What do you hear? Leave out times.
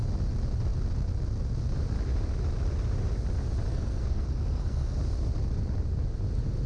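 Fixed-wing aircraft in flight on its approach to land: a steady, loud rumble of engine and airflow noise, heaviest in the low end, with no change through the descent and turn.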